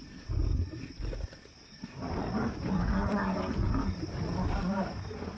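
Lion growling over its prey: a short low grumble about half a second in, then a long growl from about halfway through to near the end.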